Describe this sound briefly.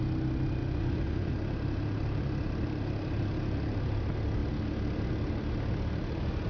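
A quad ATV's engine running steadily under way on a gravel road, heard close up from the machine, with a broad rushing noise from the chain-link drag it tows over the gravel.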